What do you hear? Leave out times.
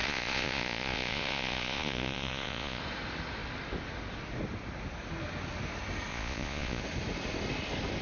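Steady engine and road noise from inside a moving vehicle in traffic.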